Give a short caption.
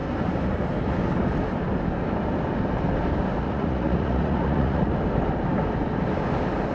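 Steady road and wind noise inside a moving vehicle on a wet highway.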